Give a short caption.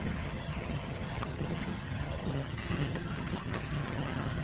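Wind buffeting the microphone together with the tyre rumble of a mountain bike being ridden on city streets.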